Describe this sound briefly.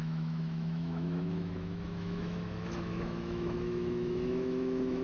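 A motor vehicle's engine running while driving.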